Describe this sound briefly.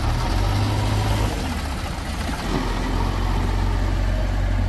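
Heavy diesel machinery running, a backhoe loader and tractors, the engine note rising and easing with load.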